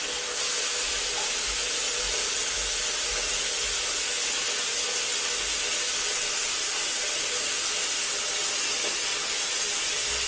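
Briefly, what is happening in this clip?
A bathroom tap running steadily, an even rush of water.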